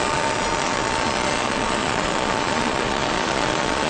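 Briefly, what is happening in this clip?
Homag BMG 512 five-axis CNC machining centre working a wooden workpiece: a steady machine noise.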